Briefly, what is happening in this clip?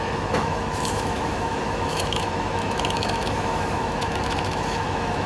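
Filleting knife cutting and scraping along a gilt-head sea bream's backbone and rib bones, in short scratchy strokes a few times, over a steady background hum.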